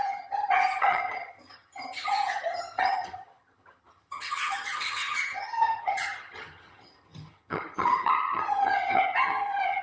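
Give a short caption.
Siberian husky vocalising in a run of short, high, pitch-bending whines and yips, in several bursts with brief pauses. A loud swishing transition sound cuts off just as it begins.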